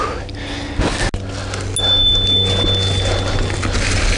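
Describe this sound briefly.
A mountain biker breathing hard and gasping.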